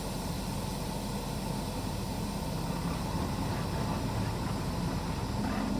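Semi-truck diesel engine idling steadily, heard from inside the cab.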